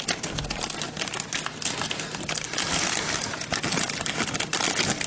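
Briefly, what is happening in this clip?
Plastic bag crinkling and rustling as it is handled.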